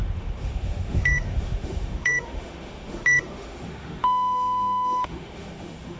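WODProof interval timer counting down: three short high beeps a second apart, then one long, lower beep lasting about a second that marks the start of the next minute's round.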